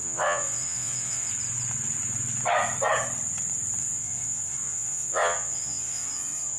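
A dog barking four times, two of the barks close together near the middle, over the steady high trill of insects, likely crickets.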